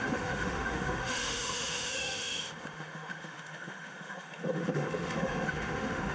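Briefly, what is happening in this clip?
Scuba diver breathing through a regulator, heard underwater: a short hiss as each breath is drawn through the demand valve.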